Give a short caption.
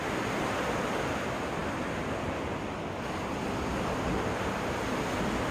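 Waves breaking on a freshwater lake beach.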